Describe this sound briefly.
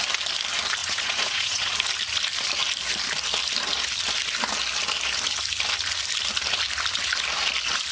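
Water runs steadily into a steel colander of small parshe fish as a hand rubs and washes them.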